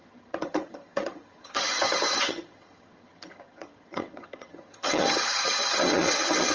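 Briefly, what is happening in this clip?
Clicks, taps and knocks of plastic laptop case parts and the circuit board being handled and pried apart.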